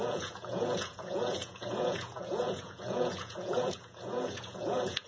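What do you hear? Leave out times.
Consul Maré Super 10 kg top-loading washing machine agitating its load.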